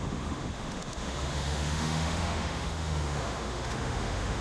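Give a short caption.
Wind noise rumbling on a moving bicycle camera's microphone, mixed with road traffic.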